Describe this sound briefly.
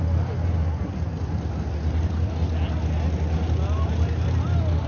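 Steady low engine rumble of idling drag cars waiting to race, with crowd chatter over it.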